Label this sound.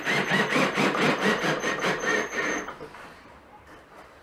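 cordless drill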